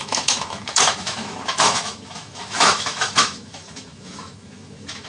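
A handful of sharp clicks and clatters of small hard objects being handled, irregularly about half a second to a second apart, stopping after about three and a half seconds.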